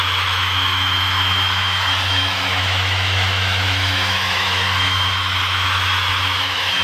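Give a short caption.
Dual-action car polisher running steadily with a foam pad on a car's painted door, polishing oxidised single-stage paint: a constant motor whine over a low hum, its pitch wavering slightly.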